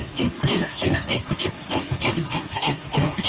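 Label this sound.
steam locomotive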